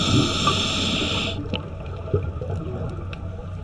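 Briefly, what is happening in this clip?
A scuba diver breathing through a regulator underwater.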